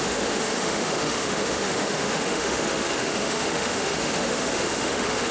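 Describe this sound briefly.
Steady, loud din of a running poultry dressing line: the overhead shackle conveyor and plant machinery running, with water splashing in the trough and a thin steady high whine over the noise.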